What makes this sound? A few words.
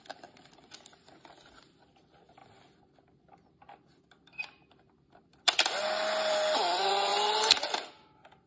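instant camera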